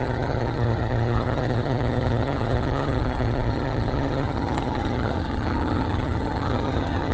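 Adventure motorcycle engine running steadily under way.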